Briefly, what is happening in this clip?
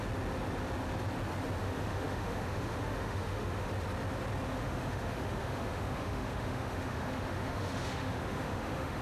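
Diesel locomotives, including 442 class 442s1, running steadily at close range: a loud, even engine drone with a low hum.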